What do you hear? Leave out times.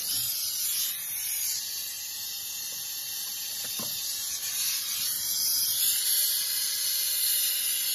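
Small oxy-gas jeweler's torch with a number 7 tip, its flame hissing steadily as it heats a sterling silver buckle for silver soldering. The hiss shifts a little in tone now and then.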